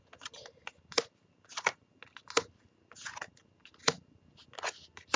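Yu-Gi-Oh trading cards handled and flicked through by hand: a run of irregular sharp card snaps, roughly one every half second to second, with a brief rustle of sliding cards a little past halfway.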